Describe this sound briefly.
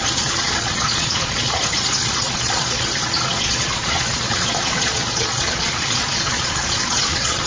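Tap running a steady stream of water into a wash basin: faint, even splashing and trickling.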